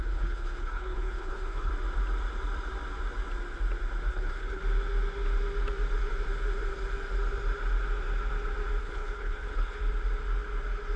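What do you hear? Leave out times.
Electric indoor go-kart's motor whine, heard from the driver's seat.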